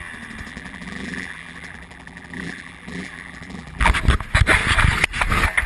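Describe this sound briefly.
85cc two-stroke dirt bike engine running at idle with a steady pulsing drone.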